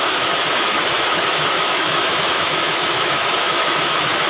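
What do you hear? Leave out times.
Muddy floodwater rushing across a road, a steady, even rush of water.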